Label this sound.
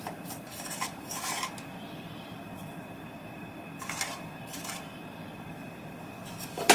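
kitchen utensils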